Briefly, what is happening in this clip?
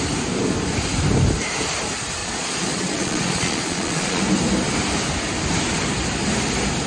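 Ryko Select-A-Wash in-bay car wash at work.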